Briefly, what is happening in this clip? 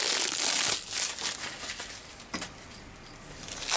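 Clear plastic wrap and bubble wrap being pulled, torn and crumpled by hand: continuous irregular crinkling and crackling.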